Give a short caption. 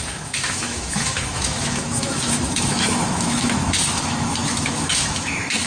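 Irregular knocks, clicks and rustles from a handheld phone being carried around.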